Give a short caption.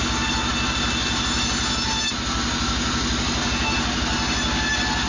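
Sawmill bandsaw running steadily, its blade cutting planks of soft albasia wood over a constant machine drone.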